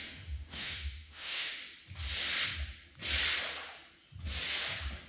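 Long-handled floor brush scrubbing a wet concrete floor: six rasping swishes, about one stroke a second.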